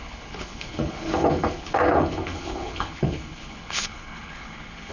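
Plastic bags rustling, with a few knocks as things on a counter are handled, and a sharp click about four seconds in.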